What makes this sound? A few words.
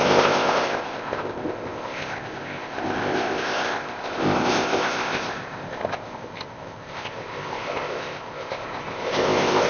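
waves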